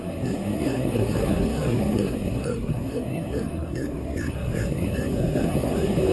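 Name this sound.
wind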